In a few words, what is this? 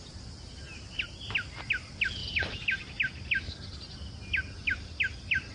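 bird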